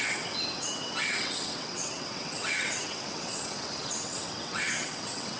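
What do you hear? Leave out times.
Red-headed woodpecker calling.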